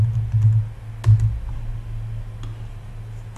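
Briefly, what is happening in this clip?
A few separate, faint computer mouse and keyboard clicks as text is selected and copied, over a steady low electrical hum.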